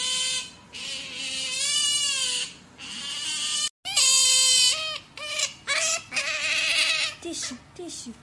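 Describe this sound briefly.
Asian small-clawed otter calling over and over.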